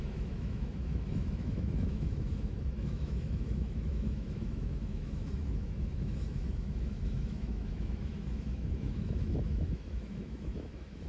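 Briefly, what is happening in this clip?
Empty freight ballast hopper cars rolling past.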